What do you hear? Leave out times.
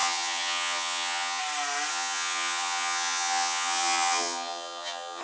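Wood-Mizer portable band sawmill running at speed, its engine-driven band blade sawing through a log.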